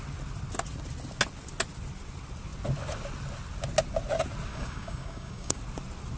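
Low steady rumble, with about six sharp clicks and light knocks from gear being handled in a small boat; the loudest come about a second in.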